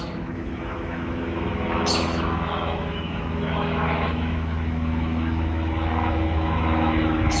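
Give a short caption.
Propeller aircraft passing overhead, its engine a steady drone of several tones that shift slightly in pitch.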